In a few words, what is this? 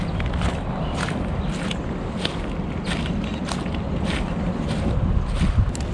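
wind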